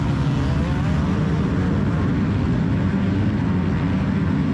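Motocross bike engines running at race speed, a dense loud buzz with pitch rising as they accelerate in the first second.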